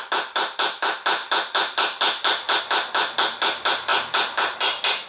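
A nylon soft-faced hammer taps a greased brake caliper piston into its bore on a Toyota Corolla AE86 front caliper, seating it past the new seal. The strikes are quick and evenly spaced, about four to five a second, and stop near the end.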